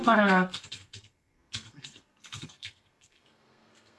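Computer keyboard typing: quick keystrokes in three short runs, stopping about three seconds in.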